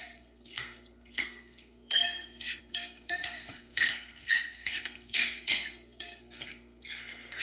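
Metal fork clinking and scraping against a ceramic bowl while stirring and breaking up a thick tuna salad, in irregular strokes about twice a second, some with a short ring.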